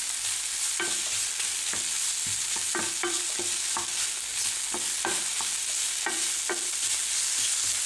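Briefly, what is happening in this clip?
Sausage pieces (sucuk and poultry sausage) sizzling steadily in a non-stick frying pan while a wooden spatula stirs them, with many short knocks and scrapes of the spatula against the pan.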